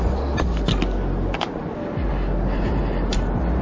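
Large spinning reel being cranked to wind in line, a steady low rumble carried up the rod, broken by a few sharp clicks and knocks and a short pause about two seconds in.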